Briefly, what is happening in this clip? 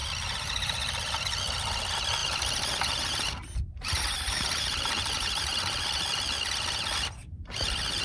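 Small electric motors and gearboxes of two RC trucks whining at full throttle as they pull against each other on a tow line.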